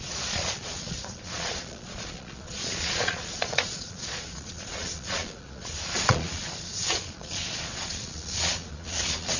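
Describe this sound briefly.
Wooden spatula stirring and tossing dry toasted vermicelli and sliced almonds in a nonstick wok.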